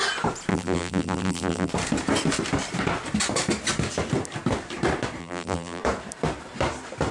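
Quick footsteps of people climbing an indoor staircase, a fast uneven run of sharp steps, about three or four a second.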